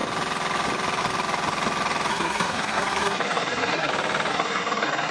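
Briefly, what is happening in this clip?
A boat's engine running steadily at cruising speed, a constant drone with an even rush of water and wind over it.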